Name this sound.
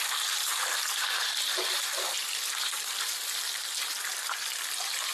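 sizzling butter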